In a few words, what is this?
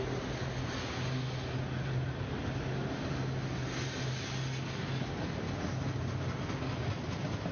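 freight train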